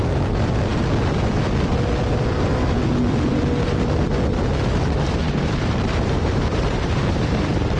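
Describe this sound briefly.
Wind rushing hard over the microphone of a moving motorcycle, a loud, steady roar of wind and road noise with the engine running underneath.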